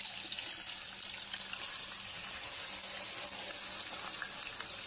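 Sliced chicken sausages sizzling steadily in hot coconut oil in an aluminium pan as the pieces are tipped in.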